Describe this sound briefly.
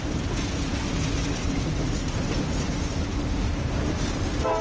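A diesel-hauled freight train passes close by: the GE C36 lead locomotive and the units behind it run with a steady low rumble and a slowly rising whine.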